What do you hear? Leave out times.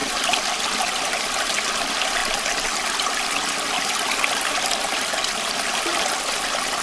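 Waterfall: falling water making a steady, faint, hissing rush with very little low rumble.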